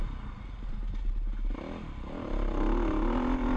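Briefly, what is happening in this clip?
Dirt bike engine running while ridden, its pitch climbing and dropping again and again as the throttle is worked.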